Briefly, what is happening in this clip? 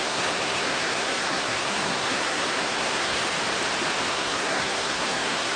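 Small waterfall dropping over rocks into a pool: a steady, even rush of falling water.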